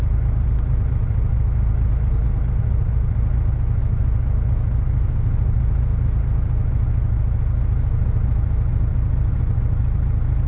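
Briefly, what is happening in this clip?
Volvo B10BLE bus's rear-mounted six-cylinder diesel engine idling steadily with a deep, even rumble, heard from inside the saloon.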